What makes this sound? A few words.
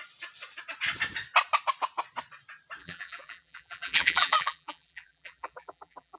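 rooster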